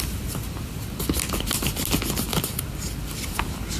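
Hockey trading cards being handled and set down: a cluster of light clicks and card-stock rustles between about one and three seconds in.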